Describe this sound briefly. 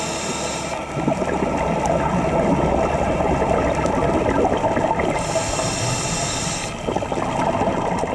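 Underwater sound of a scuba diver breathing through a regulator: a steady muffled rumble of bubbles.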